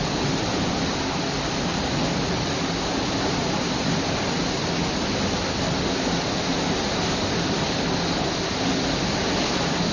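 Steady rushing of falling water.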